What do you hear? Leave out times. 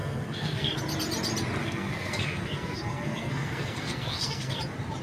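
Small birds chirping over a steady low hum: a few short rising chirps.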